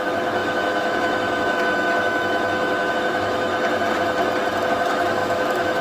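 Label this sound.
sewing machine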